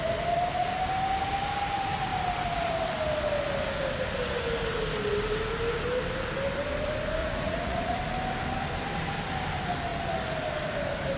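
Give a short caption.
A siren wailing, its pitch rising and falling slowly.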